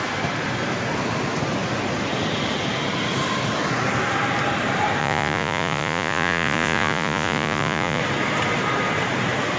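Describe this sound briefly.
Steady, loud din of an indoor amusement centre around a bumper car rink: the mixed noise of rides, arcade machines and people, with no single sound standing out.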